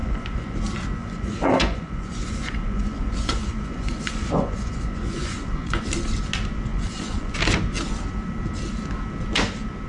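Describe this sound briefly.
Scattered light taps, scrapes and soft knocks of thick pancake batter being poured and scraped out onto a parchment-lined thin sheet pan, with a faint steady high tone underneath.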